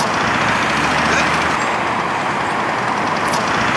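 Steady outdoor ambience of an open park: an even wash of distant traffic noise with a few faint, brief sounds over it.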